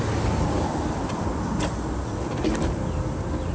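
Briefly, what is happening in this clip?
Wheelchair rolling along a concrete sidewalk.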